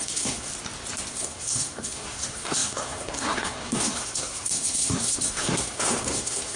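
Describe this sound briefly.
Puppies at rough play, whining and yipping, over the scraping and rustling of a cardboard box that they climb on and chew.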